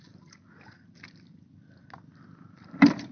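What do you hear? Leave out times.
Knocks and thumps of fishing gear and catch being handled in a small boat.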